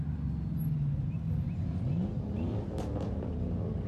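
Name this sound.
car engine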